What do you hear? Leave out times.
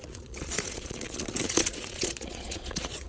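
Clear plastic bag crinkling and rustling as a cardboard box is worked out of it by hand.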